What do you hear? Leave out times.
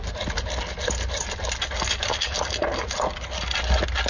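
Labrador retriever eating dry kibble from a stainless steel bowl: quick, continuous crunching and chewing, with small clicks of kibble against the metal. A steady low hum runs underneath.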